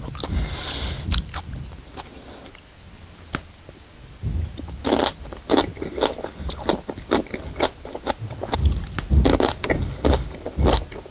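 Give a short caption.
Raw aloe leaf being bitten and chewed: many short, irregular crunches and clicks of the leaf breaking between the teeth.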